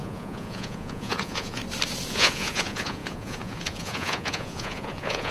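Paper envelope and letter being handled, opened and unfolded: a faint run of crinkling and rustling, loudest about two and a half seconds in.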